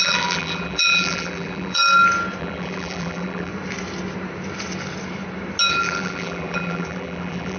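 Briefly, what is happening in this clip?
A glass mixing bowl clinking and ringing as the hand mixing onions and spices in it knocks against its side.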